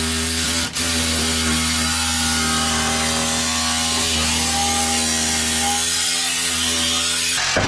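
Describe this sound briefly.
Cordless reciprocating saw (sawzall) running under load, cutting under the truck with a steady motor hum.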